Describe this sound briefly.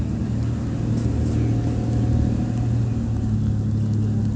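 Steady low rumble with a constant low hum.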